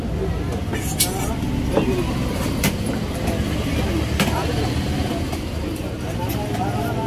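Large fish-cutting knife working a fillet on a wooden chopping block, with a few sharp knocks of the blade on the wood, over a steady low rumble and voices in the background.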